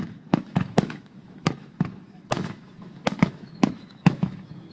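Aerial fireworks shells bursting in an irregular volley of sharp bangs, about three a second, each trailing off briefly.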